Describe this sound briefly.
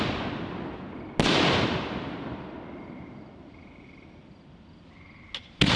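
Aerial firework canister shells from the Holy Nishiki assortment bursting one after another, about a dozen in all.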